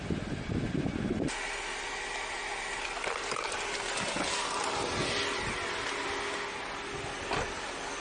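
Handling noise from a body-worn camera: low thumps and rustling, then a steady hiss with scattered clicks and rustling as the wearer moves about in a car and gets out. A single sharp knock comes near the end.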